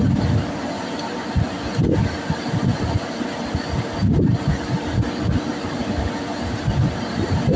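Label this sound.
wind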